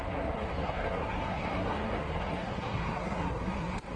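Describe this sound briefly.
New York City Subway L train pulling out along elevated steel track, its wheels and running gear rumbling steadily on the el structure.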